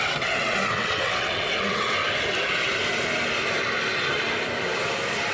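Toyota Land Cruiser engine running hard at high revs in one steady loud drone, under heavy load as the SUV powers up a soft sand dune with its wheels spinning.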